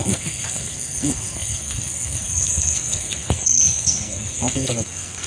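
Insects chirping: a steady high-pitched trill that pulses about twice a second. Faint low voices come and go, and a sharp click and a short high chirp come a little past the middle.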